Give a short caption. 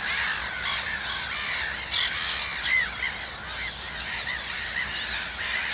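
Black-headed gull colony calling: many harsh, overlapping calls throughout, over a low steady hum.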